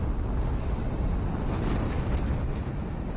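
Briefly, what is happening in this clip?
Wind buffeting a camera microphone during a fast snowboard descent, a steady deep rumble, with the hiss of the snowboard sliding and scraping over groomed snow.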